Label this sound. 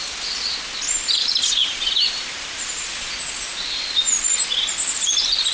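bird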